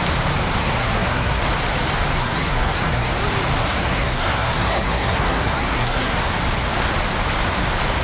Athen, Syntagma Square - fountain
fountain on Syntagma square
(Sony PCM D50, OKM2)